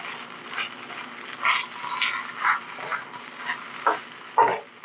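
Wooden spoon stirring and scraping fried rice around a wok, a run of short irregular scrapes with a few louder ones near the end.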